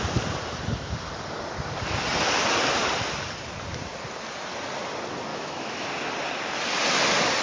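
Small waves washing up on a sandy beach, swelling twice, about two and a half seconds in and again near the end, with wind rumbling on the microphone.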